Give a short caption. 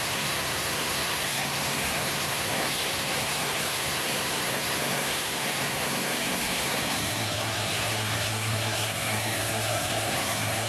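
A Falch Scater 5 500-bar rotary surface cleaner sprays high-pressure water with a steady hiss over a steady engine hum.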